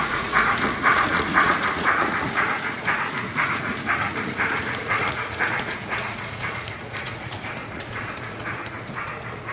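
Model Fairburn 2-6-4 tank locomotive with Wheeltappers DCC steam sound, playing through a small flat sugarcube speaker: a regular steam exhaust beat of about two chuffs a second, fading gradually as the locomotive moves away.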